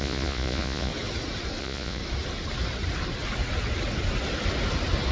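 Steady wash of sea surf breaking on a rocky shore, with a low rumble of wind on the microphone.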